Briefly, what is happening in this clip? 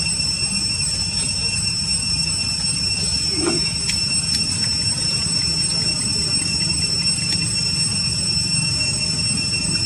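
Steady insect chorus, several high, unbroken shrill tones held at once, over a low steady rumble.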